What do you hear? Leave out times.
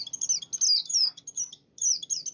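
A white-eye (pleci) in high breeding excitement singing.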